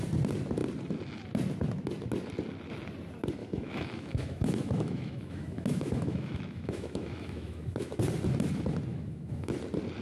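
Fireworks display: aerial shells bursting in a dense, irregular run of bangs, several a second, with crackle between them. The heaviest bangs come right at the start, about six seconds in and about eight seconds in.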